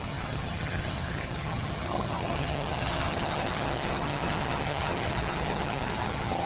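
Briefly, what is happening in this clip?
Surf washing on the beach with wind on the microphone, mixed with wavering calls from male northern elephant seals sparring. The calls come in several spells.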